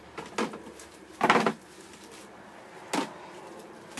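Packing noise as plastic crates and bagged bread are handled: three short bumps or rustles, the loudest about one and a half seconds in.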